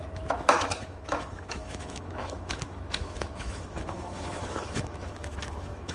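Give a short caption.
Instant noodles being slurped and chewed, with chopsticks clicking against plates and the pan.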